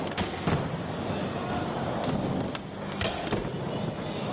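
Skateboard wheels rolling steadily, broken by several sharp clacks of the board's deck and trucks hitting the ground and rail.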